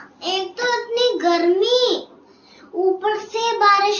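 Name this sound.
child singing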